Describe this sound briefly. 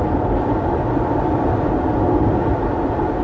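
Car driving along at a steady pace: an even rumble of road and tyre noise that does not change.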